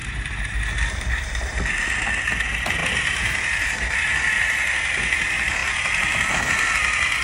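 Traxxas TRX-4M 1/18 scale RC crawler's small electric motor and gear drivetrain whining steadily as it crawls slowly over rocks, getting louder about one and a half seconds in.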